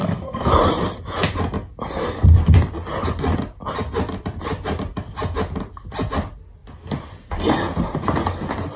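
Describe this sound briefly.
A man breathing hard, panting in quick noisy breaths from the exertion of push-ups.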